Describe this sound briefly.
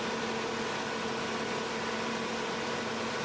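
Onan 125 kW diesel generator set running steadily at constant speed: an even engine drone with several held hum tones.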